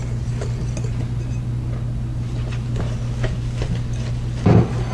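Wire whisk stirring flour into a wet batter in a mixing bowl: faint, irregular ticks of the wires against the bowl, then two louder knocks near the end.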